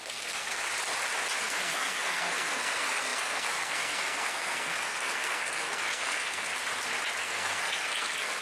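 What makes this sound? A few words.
audience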